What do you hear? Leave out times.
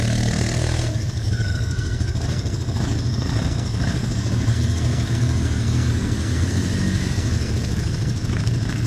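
Quad bike (ATV) engines running, with a steady idle close by, as other quads drive through a flooded mud channel.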